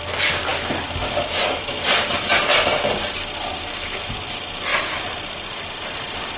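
Soft rubbing and rustling of a cotton cloth and floured sourdough dough being handled: the dough ball is lifted off a wooden board and pressed down into a cloth-lined bowl.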